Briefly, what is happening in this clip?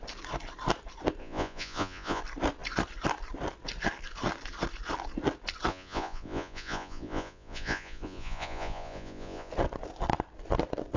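Close-up crunching of a mouthful of freezer frost being chewed, a dense run of crisp crunches, mixed with a metal spoon scraping and scooping frost in a pot.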